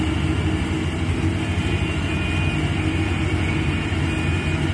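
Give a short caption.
Kubota rice combine harvester at work, its diesel engine and harvesting machinery running at a steady drone.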